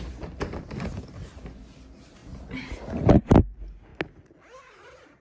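Rustling and handling of a zippered fabric cover, then two quick zip pulls about three seconds in, followed by a sharp click. The sound then cuts out to silence.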